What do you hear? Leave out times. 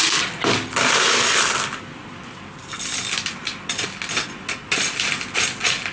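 A metal spoon scooping expanded-clay pellets and ZeoFlora granules and tipping them into a plastic orchid pot: repeated dry rattling pours of the small stones, with clinks of the spoon, separated by short pauses.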